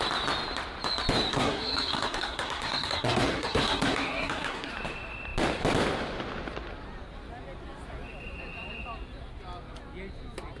Matsu Pilgrimage Procession, Crowded crowd, Fireworks and firecrackers sound, Traditional temple fair
Miaoli County, Taiwan, 9 March, 09:39